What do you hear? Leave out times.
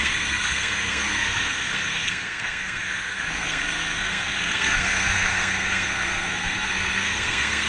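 Go-kart engine heard onboard, running continuously with its pitch rising and falling as the kart accelerates and slows through the corners.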